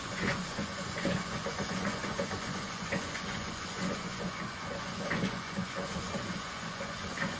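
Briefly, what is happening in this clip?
Spinning wheel running steadily as yarn is spun onto it: a faint low hum with soft, regular clicks.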